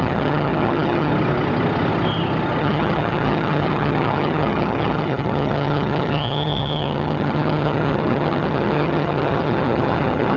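Diesel engine of a red-and-cream municipal bus running as the bus moves in close, with a steady rumble and a brief high squeal about six and a half seconds in.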